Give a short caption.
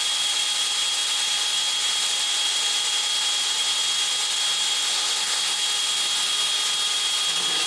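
Cordless DeWalt drill drilling holes through aluminium chequer plate. It starts with short stop-start trigger bursts.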